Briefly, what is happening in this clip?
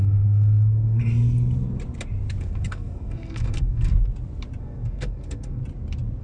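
Car engine and road noise heard from inside the cabin.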